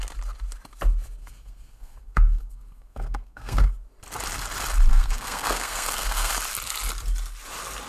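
Trading cards handled and set down on a table with a few soft knocks, then a card pack's wrapper torn open and crinkled for about four seconds, starting about four seconds in.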